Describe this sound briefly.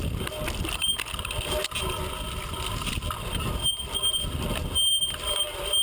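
Mountain bike riding a forest trail, heard through a camera mounted on the bike: a steady rush of wind and knobby tyres rolling over dirt and dry leaves, with the bike and mount rattling over bumps.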